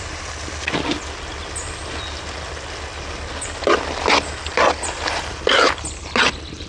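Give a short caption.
Lamb organ meat sizzling in a wide metal pan.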